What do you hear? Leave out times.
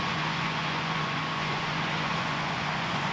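Light aircraft engine running with its propeller turning, a steady drone.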